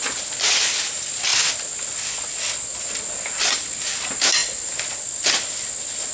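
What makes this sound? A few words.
insects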